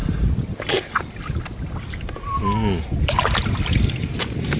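Wind rumbling on the microphone over shallow lapping water, with sharp clicks of wild oyster shells knocking together and water dribbling off them as they are dropped into a woven flax basket, mostly in the second half. A brief falling voice sound comes just before the clicks.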